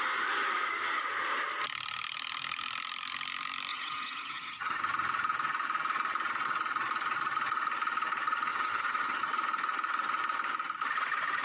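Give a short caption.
A steady engine sound, likely dubbed over the toy-truck footage, that changes abruptly several times.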